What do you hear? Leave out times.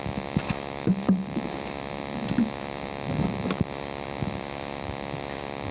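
Steady electrical hum from the room's microphone and sound system.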